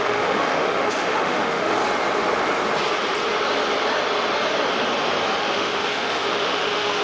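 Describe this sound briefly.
Automatic powder bag packaging machine running: a steady mechanical and air hiss with a faint hum, broken by a few short pneumatic clicks early on as its cylinders move.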